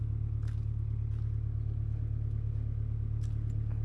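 Excavator's diesel engine running steadily at an even pitch, with a few faint clicks.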